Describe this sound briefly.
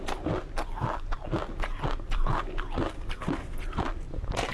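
Crisp, rapid crunching as purple crushed ice is bitten and chewed close to a clip-on microphone, many sharp crunches in an irregular run.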